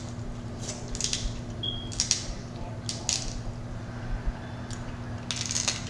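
King crab leg shells cracking and snapping as they are pulled apart by hand: a series of short, scattered crackles, over a steady low hum.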